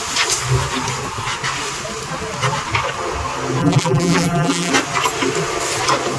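JCB 3DX backhoe loader's diesel engine running, its hum growing stronger from about three and a half seconds in as the backhoe arm moves, with scattered sharp clicks and knocks throughout.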